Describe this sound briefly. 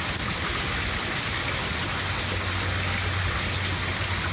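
Steady outdoor hiss, like running or trickling water, with a low hum that comes and goes and a few faint knocks.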